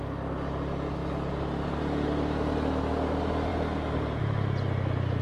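A motor vehicle's engine running steadily, heard from on board, with road noise; its note shifts lower about four seconds in.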